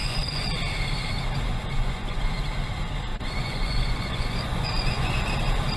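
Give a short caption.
Motorcycle on the move, its engine and wind giving a steady low rumble on the bike-mounted camera, with a high whine that rises and falls several times.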